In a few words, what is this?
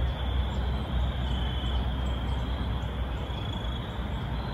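cricket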